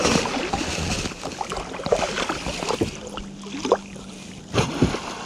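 Sea water lapping and splashing against the hull of a plastic fishing kayak, with scattered small drips and splashes from the raised paddle.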